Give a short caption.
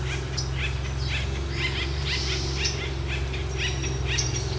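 Wild songbirds singing and calling: many short, high chirps and trills from several birds overlapping, with a steady low hum underneath.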